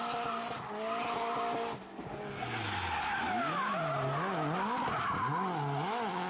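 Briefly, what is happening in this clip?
Drift cars powersliding with tyres skidding and squealing, engines revving hard. The engine note swings quickly up and down as the throttle is worked, with two short dips in level where the throttle is lifted.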